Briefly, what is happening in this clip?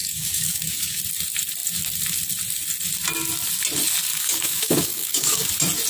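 Sliced shallots sizzling in hot oil in a wok, being sautéed until fragrant, with a steady frying hiss. A perforated metal spatula stirs them, scraping and clicking against the pan many times.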